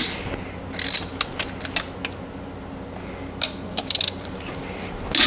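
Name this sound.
ratchet wrench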